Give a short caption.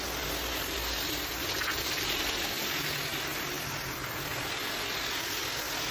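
Water jet from a hose spray wand rinsing soap foam out of a soaked shag rug: a steady rushing hiss of spray on wet pile, with a low hum underneath.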